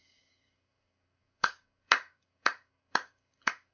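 One person's hands making sharp, evenly spaced strikes in appreciation, five of them at about two a second, beginning a little before halfway in.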